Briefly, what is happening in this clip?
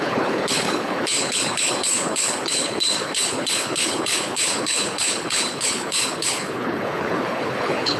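Tent pegs being hammered into the ground.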